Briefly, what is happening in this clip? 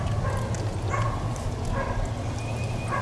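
Hydrant wrench turning the operating nut on an American Flow Control fire hydrant.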